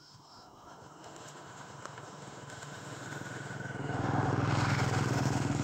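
A vehicle's engine drawing near, growing steadily louder to a peak about five seconds in, then cutting off abruptly.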